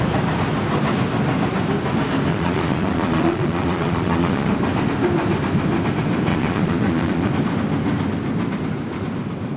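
Passenger coaches of a steam-hauled train rolling past, their wheels clattering steadily on the rails. The noise starts to fade near the end as the train draws away.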